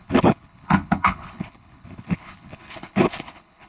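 Metal food cans set down on a wooden pantry shelf: three sharp knocks in quick succession about a second in, then faint shuffling of cans.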